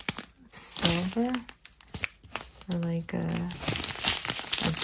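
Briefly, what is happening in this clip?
Clear plastic zip-lock bags of diamond-painting rhinestones crinkling and rustling as they are handled and turned over.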